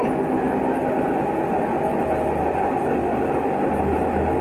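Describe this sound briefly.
Male Himalayan cat in heat yowling.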